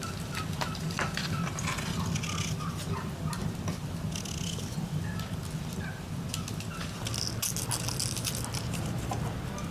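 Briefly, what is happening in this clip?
Dry onion skins being peeled and torn off by hand, a quiet papery crackling and rustling in short irregular bursts.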